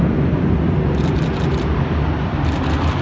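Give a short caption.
Aircraft engine running steadily on the ground, a loud continuous drone with no pauses.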